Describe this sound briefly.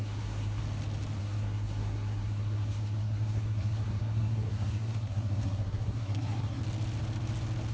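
Car engine and tyre drone heard from inside the cabin while driving on a wet road.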